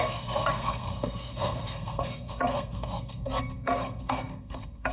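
Wooden spoon scraping and knocking against a metal skillet as toasted steel-cut oats are pushed into a saucepan of boiling milk and water. A handful of irregular sharp clicks, the loudest right at the start.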